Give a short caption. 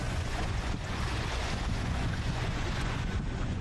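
Wind buffeting the microphone in gusts, a rough rumbling noise, over the wash of sea surf.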